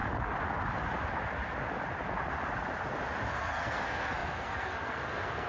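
Electric commuter trains approaching in the distance, a steady rumble and hiss, with wind buffeting the microphone.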